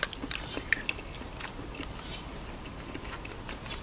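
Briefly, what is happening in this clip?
Metal spoon clinking and scraping against a ceramic bowl as it scoops up thick stew.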